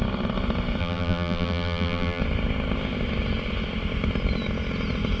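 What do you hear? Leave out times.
Desert Aircraft DA-150 twin-cylinder two-stroke gas engine of a 46% scale RC biplane running steadily as the plane comes in on its landing approach.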